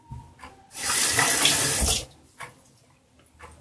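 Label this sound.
water tap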